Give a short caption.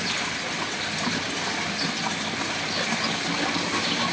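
Steady rushing background noise, like running water, with no bird calls.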